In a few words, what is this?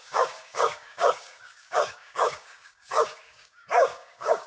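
dog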